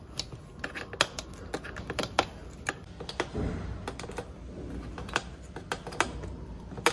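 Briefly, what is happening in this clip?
Hand tools stripping old upholstery off a sofa frame: rapid, irregular sharp clicks and snaps as a staple lifter and pliers pry staples out of the wooden frame.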